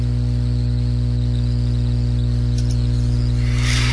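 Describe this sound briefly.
Steady low electrical hum with a faint hiss underneath: the background noise of the recording between spoken lines.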